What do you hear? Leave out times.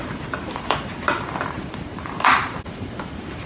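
Metal binding rings clicking shut as they are pushed closed through the punched holes of a stack of card pages.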